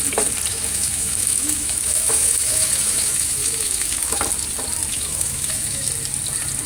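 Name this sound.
frying food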